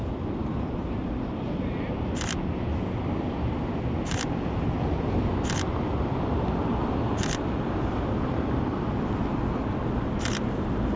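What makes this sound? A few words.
camera shutter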